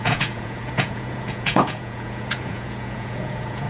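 A few light clicks and knocks from small objects being handled, with one sharp knock a little under two seconds in, over a steady low hum.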